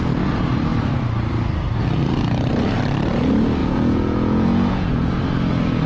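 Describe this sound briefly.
Single-cylinder four-stroke motorcycle engine being ridden, its revs rising and falling again and again with the throttle.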